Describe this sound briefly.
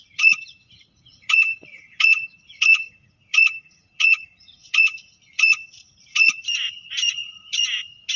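Grey francolin calls.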